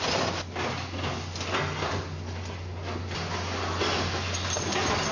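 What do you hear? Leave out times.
Model 270 can and glass crusher breaking up CRT picture-tube glass.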